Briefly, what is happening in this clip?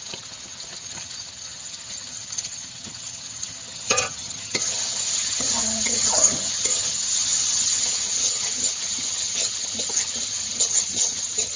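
Onion, ginger-garlic and spice masala sizzling in oil in a black kadai while a spatula stirs and scrapes it against the pan.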